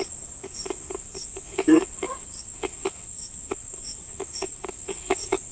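A spirit box sweeping through radio stations: an even, rapid chopping of short bursts of static and broken radio fragments, about three a second, with one louder voice-like snippet a little past one and a half seconds in. Under it runs a steady high chirring of crickets.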